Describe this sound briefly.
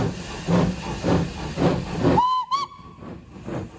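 Two steam locomotives pulling a train away.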